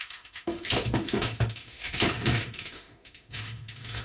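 Hard plastic parts of a Transformers Studio Series Devastator figure clicking, knocking and rattling under the hands as pieces are pushed and pegged into place: a quick run of sharp clicks.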